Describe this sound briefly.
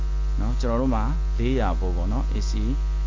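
Loud steady 50 Hz mains hum with its overtones, an electrical hum picked up in the recording, under a man talking in Burmese in short phrases.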